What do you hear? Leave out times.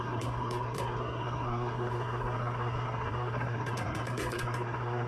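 Small electric cup turner motor running with a steady low hum as it slowly rotates a tumbler.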